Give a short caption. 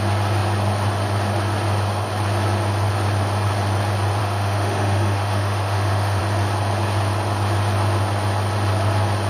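LG Intellowasher front-loading washing machine running mid-cycle.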